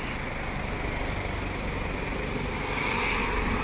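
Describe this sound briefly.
Road traffic on a wet street: car tyres hissing on the wet asphalt as vehicles drive past, the noise swelling slowly and steadily.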